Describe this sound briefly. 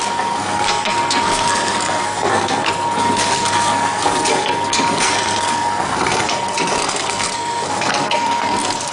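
Automatic multi-grain cereal packaging machine running: a dense, continuous clatter of rapid clicks and knocks from its mechanisms, over a steady high-pitched hum.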